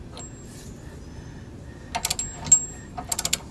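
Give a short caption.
Socket ratchet wrench clicking in quick runs as it is swung back and forth, tightening the bolts on a weight distribution hitch head, with a light metallic ring.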